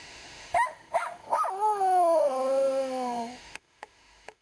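A dog howling: a few short yips about half a second in, then one long howl that falls in pitch. It cuts off suddenly about three and a half seconds in.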